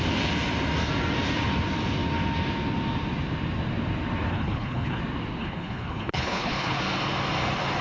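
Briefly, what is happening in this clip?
Jet airliner engines running at an airport, heard across several abrupt cuts between clips.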